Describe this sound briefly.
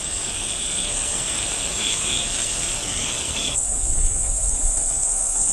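Insects buzzing in a steady high-pitched drone.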